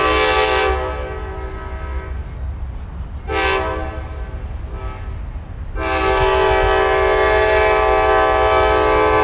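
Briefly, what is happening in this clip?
Amtrak passenger locomotive's air horn sounding the grade-crossing warning over a steady low rumble.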